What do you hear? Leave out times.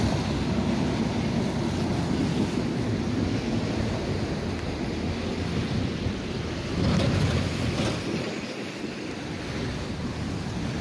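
Steady rushing wind noise on a phone microphone, mixed with the hum of road traffic at a level crossing.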